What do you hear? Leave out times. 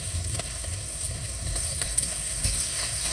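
Onion and garlic sizzling in light oil in a nonstick frying pan, stirred with a spatula that clicks and scrapes against the pan now and then.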